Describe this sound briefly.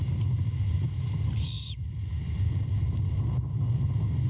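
Great horned owlet begging.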